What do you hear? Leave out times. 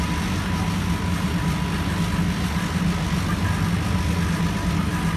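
Laser engraving machine running as its head engraves a design into paper card: a steady low machine hum with a faint steady high whine over it.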